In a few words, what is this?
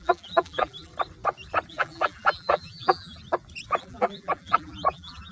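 chicken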